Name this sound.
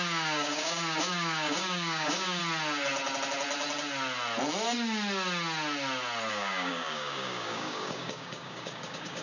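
motorcycle engine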